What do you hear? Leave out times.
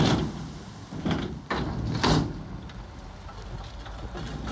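Komatsu D65E bulldozer's diesel engine running steadily under loud clanks and scraping crashes of rock and steel.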